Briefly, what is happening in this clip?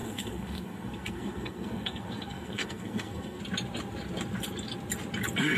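A person chewing a mouthful of fried modakam with faint, scattered soft mouth clicks over a steady low hum.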